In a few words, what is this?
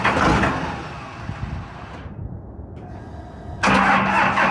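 diesel engine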